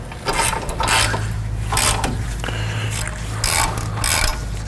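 Socket ratchet clicking in short strokes as the 21 mm caliper bracket bolts are run in: several brief rasping bursts at uneven intervals, the loudest in the last couple of seconds.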